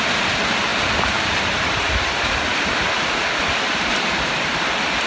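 A steady, even hiss of noise, with a faint tick about a second in.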